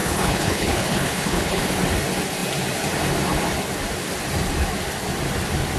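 Rain falling steadily during a thunderstorm, an even hiss with no breaks.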